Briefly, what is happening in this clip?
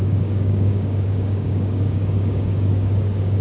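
ATR 72-500 turboprop cabin drone heard from a window seat beside the engine: the Pratt & Whitney PW127 turboprop and its six-blade propeller running steadily in the climb after takeoff. A deep, even propeller hum over a rumble.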